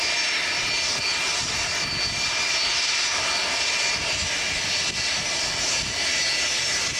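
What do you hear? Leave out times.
Boeing 757-200's twin turbofan engines running at low taxi power as the jet rolls onto the runway: a steady jet whine with several held high tones over a low, uneven rumble.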